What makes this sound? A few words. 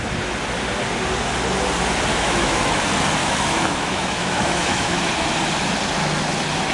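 heavy vehicle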